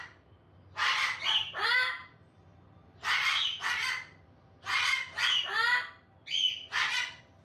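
Goffin cockatoo squawking: harsh, loud screeches in short clusters, repeated several times with brief pauses between them.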